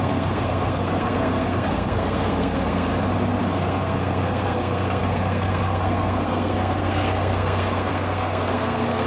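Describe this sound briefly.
Compact loader's engine idling steadily while its hydraulics drive a rotating brush sweeper attachment.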